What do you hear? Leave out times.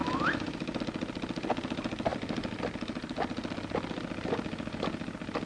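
A fast, steady mechanical rattle, like a running engine or machinery.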